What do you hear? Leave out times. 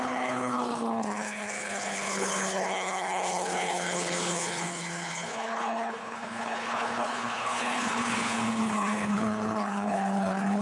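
Small hatchback competition car on a hill climb, driven flat out at close range.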